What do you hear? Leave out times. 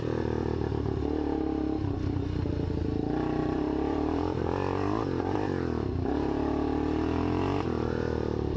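Freshly rebuilt ATV's engine running under load while being ridden, its pitch rising and falling with the throttle.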